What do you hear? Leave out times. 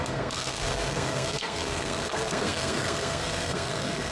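Electric arc welding on steel car-body panels.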